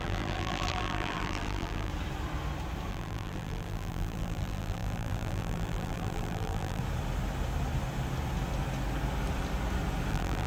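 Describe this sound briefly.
1958 Chevrolet Biscayne's original 283 cubic-inch V8 heard from inside the cabin while driving.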